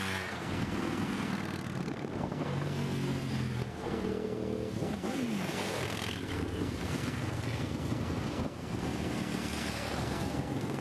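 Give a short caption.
A procession of motorcycles and scooters riding past one after another, overlapping engine notes rising and falling as each bike goes by, with tyres hissing on the wet road.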